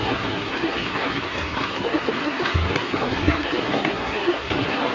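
Steady rush of running water in the background, with a few faint ticks.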